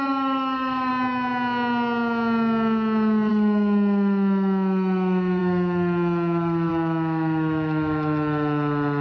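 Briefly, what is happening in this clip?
Federal Signal Eclipse 8 outdoor warning siren sounding its noon blast.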